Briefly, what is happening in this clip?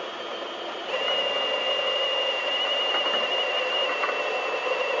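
Cordless drill driving the winch of a ceiling hoist, lifting a Jeep Wrangler hardtop.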